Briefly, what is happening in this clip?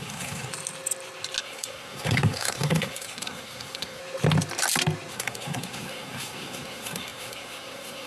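Hands taking apart a benchtop milling machine's sheet-metal control box: scattered clicks, taps and small metal rattles as screws, the cover and the wiring are handled.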